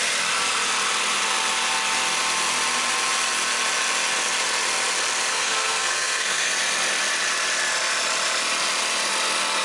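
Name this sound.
jigsaw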